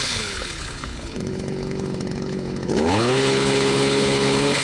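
Small engine of a backpack olive-harvesting shaker running. It drops to a lower speed just after the start, revs up sharply about three seconds in, holds high for nearly two seconds, then eases off.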